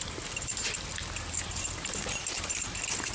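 Light metallic jingling and clicking from the collar tags and leash clips of leashed Maltese dogs as they walk, picking up after about a second.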